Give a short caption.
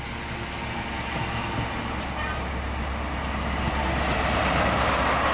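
High Speed Train running slowly into the platform: a steady low diesel hum and the rumble of coaches rolling past.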